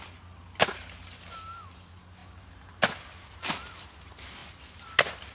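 A sword blade chopping into a banana plant's trunk: five sharp strikes, irregularly spaced, the loudest about half a second in and near the end. A bird chirps faintly between strikes.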